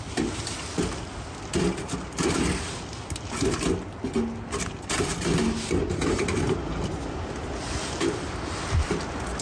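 Irregular knocks and clatter of a small steel wood stove being tended, its door handled and firewood put in, the loudest knocks about two and a half and five and a half seconds in.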